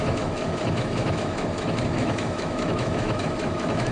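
Electric domestic sewing machine stitching steadily at a slowed speed setting, sewing around the edge of a fused fabric appliqué.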